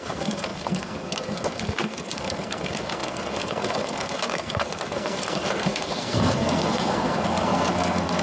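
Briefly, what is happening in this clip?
Horizontal baler at work on PET bottles.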